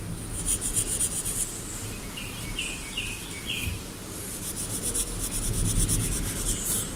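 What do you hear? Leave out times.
Graphite pencil scratching on a paper tile in quick, short shading strokes.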